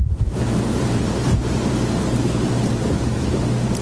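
Steady rushing noise with a low hum beneath it, as loud as the talk around it.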